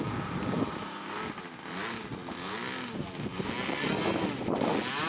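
Engine of a radio-controlled model airplane, its pitch rising and falling several times as it revs up and down.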